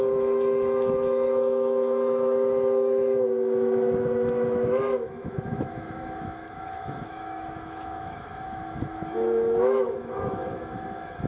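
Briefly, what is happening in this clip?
Powell three-chime steam whistle on USSC steam locomotive 148 blowing for a grade crossing as the train approaches.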